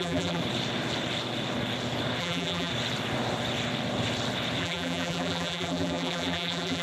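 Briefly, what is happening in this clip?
Slovenian class 664 diesel locomotive's EMD two-stroke V16 engine working hard while the train is under way, heard from beside the cab.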